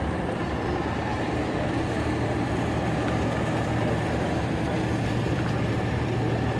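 Steady low drone of an engine running at a constant speed, with a faint unchanging high tone over it.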